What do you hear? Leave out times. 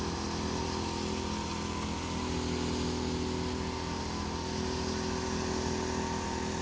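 Walk-behind power trowel (helicopter trowel) running steadily, its small engine turning the blades as they float and finish a fresh concrete slab.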